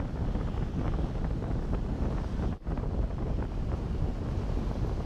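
Loud wind buffeting the microphone of a camera mounted on the hood of a moving car, over the car's road noise. The sound dips out for an instant about two and a half seconds in.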